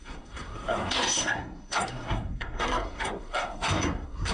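Corrugated sheet-metal shed door being opened: a scrape about a second in, then several knocks and rattles.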